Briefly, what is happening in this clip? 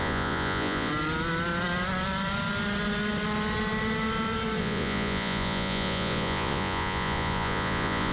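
Rotax Max Evo 125cc two-stroke kart engine at race speed, heard onboard.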